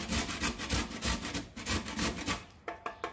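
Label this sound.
grater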